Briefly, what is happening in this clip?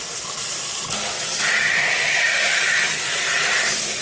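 Kitchen tap running onto chickpeas in a plastic colander in a stainless steel sink.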